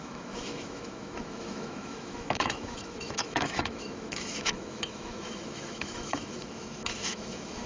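Cast-iron hand-crank wheel of a Willcox & Gibbs sewing machine turning by hand, with scattered sharp metallic clicks and rattles. The loudest come about two and a half and three and a half seconds in.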